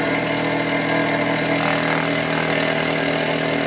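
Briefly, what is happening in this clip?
Restored bench jig saw (scroll saw) machine running, its blade driven up and down with a steady mechanical sound.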